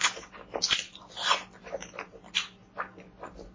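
Close-miked chewing and wet mouth sounds of someone eating curry and rice by hand, coming irregularly several times a second, over a faint steady hum.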